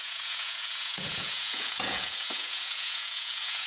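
Bathua cutlets sizzling in hot mustard oil with garlic, ginger and green chilli, a steady frying hiss, with a few dull knocks of a wooden spatula against the pan about one and two seconds in as the cutlets are pushed in and stirred.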